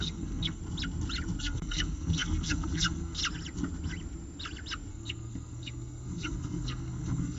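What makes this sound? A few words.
falcon chick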